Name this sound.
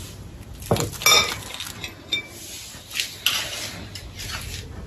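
cutlery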